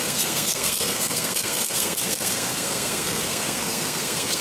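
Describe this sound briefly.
Steady rush of a stream.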